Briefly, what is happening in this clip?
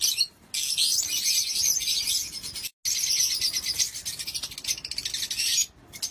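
A large flock of lovebirds chattering in a continuous shrill chorus of overlapping high chirps, broken by a few brief drops in level.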